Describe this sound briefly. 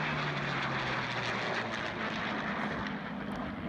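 F-22 Raptor and P-51 Mustang flying past together in formation: loud, steady jet and engine noise.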